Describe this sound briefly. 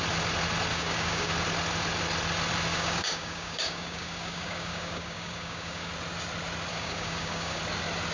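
John Deere tractor engine running steadily under load with a constant low hum, while its rear butterfly mowers are folded up hydraulically.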